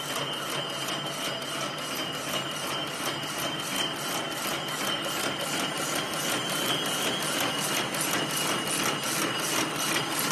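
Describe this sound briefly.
Double-strand barbed wire machine starting up and running.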